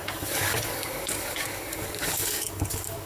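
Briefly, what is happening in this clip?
Handling noise from a Parker Jotter retractable ballpoint pen and a sheet of paper.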